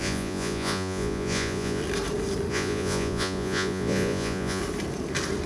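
A steady low hum with scattered irregular clicks and rustles over it, and one sharper knock a little before four seconds in.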